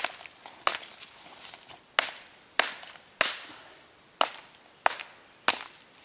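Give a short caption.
A hammer repeatedly striking a 50-pound deer mineral block, breaking it into chunks.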